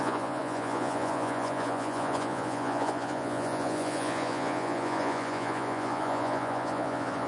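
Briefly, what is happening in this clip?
Miniature ride-on train running along its track, heard from aboard behind the diesel-outline locomotive: a steady mechanical hum with rolling noise, unchanging throughout.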